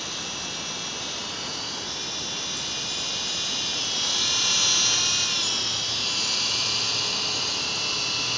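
Happy Line Cyber Sky Black Storm mini toy helicopter in flight: the steady high-pitched whine of its small electric rotor motors, wavering and shifting in pitch about halfway through.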